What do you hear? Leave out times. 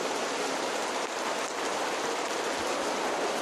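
Steady rain falling onto paving slabs covered in standing water.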